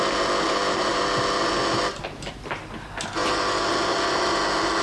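Steady electric buzzing from a manual telephone switchboard's call buzzer, signalling an incoming call. It breaks off for about a second and a half near the middle, where a few clicks sound, then buzzes on.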